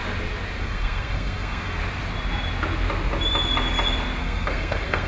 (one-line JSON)
{"title": "扶輪公園, Hualien City - in the Park", "date": "2014-02-24 11:31:00", "description": "in the Park, Traffic Sound, Environmental sounds, Construction Sound\nPlease turn up the volume\nBinaural recordings, Zoom H4n+ Soundman OKM II", "latitude": "23.99", "longitude": "121.60", "timezone": "Asia/Taipei"}